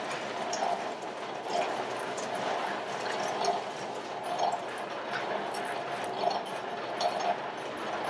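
Penagos coffee cherry depulper running as cherries are fed through and pulped: a steady wet mechanical churning with a soft pulse about once a second.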